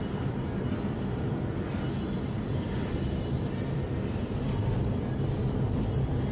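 A car driving along, its road and engine noise making a steady low rumble.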